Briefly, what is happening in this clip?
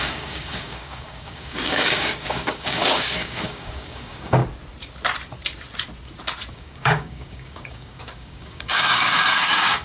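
A foamy bath sponge squeezed in a sink of suds, making soft wet squishes.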